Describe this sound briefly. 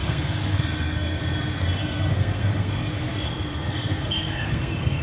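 Steady low rumble of a moving vehicle's engine and road noise, heard from inside the vehicle.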